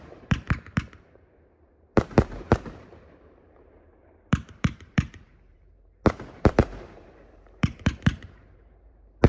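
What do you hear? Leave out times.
Stinger 'Alpha' 27-shot firework cake firing.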